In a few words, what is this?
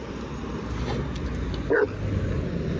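dog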